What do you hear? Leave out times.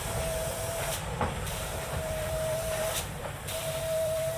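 C58 steam locomotive rolling slowly with its cylinder drain cocks open.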